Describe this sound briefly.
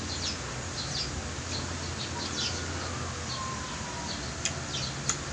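Small birds chirping again and again in short high calls, over a steady low hum.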